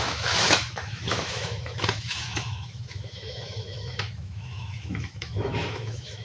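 Cardboard toy packaging being handled: scattered light rustles and short clicks, busiest in the first second, over a faint steady low hum.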